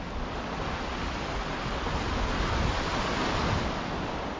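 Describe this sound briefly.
Sea waves washing in.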